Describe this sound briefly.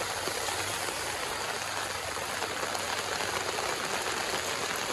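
Heavy rain pouring steadily onto a flooded street, a constant hiss of falling rain and water on the road.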